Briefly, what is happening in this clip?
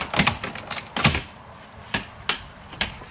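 Irregular sharp clicks, taps and knocks of vinyl J-channel trim being pried and pulled off a door frame.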